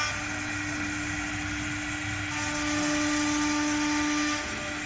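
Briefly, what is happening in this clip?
Three-spindle wood CNC router running, its spindle giving a steady whine while the bit routes grooves in a wooden board.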